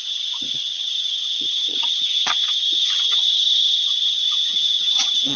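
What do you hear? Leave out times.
Steady high-pitched drone of insects, with scattered short knocks and water sounds as a river rock is shifted by hand in shallow water.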